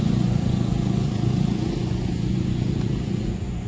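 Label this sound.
vehicle engine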